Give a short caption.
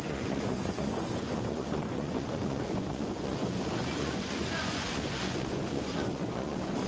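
Strong wind blowing across the microphone, a steady loud rush.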